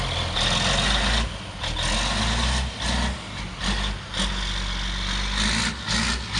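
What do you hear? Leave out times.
Caterpillar diesel engine of a 1983 Peterbilt 362 cabover running hard as the truck is driven in donuts on snow, blowing black smoke.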